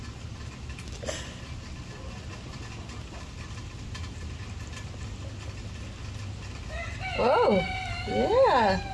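Low background noise with a faint knock about a second in, then near the end two short pitched calls, each rising and then falling in pitch.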